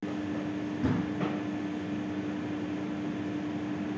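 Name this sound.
machine hum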